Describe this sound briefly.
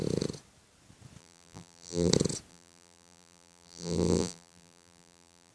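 A sleeping Cavalier King Charles Spaniel snoring.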